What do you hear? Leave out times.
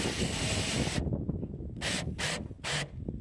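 Drill driver driving a roofing screw with a rubber washer through sheet-steel cladding.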